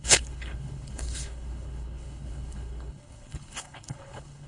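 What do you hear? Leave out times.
Close-miked mukbang eating sounds of spicy instant noodles, played in reverse: a string of small wet mouth clicks and chewing noises.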